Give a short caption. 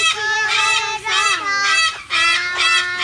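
Amazon parrot singing.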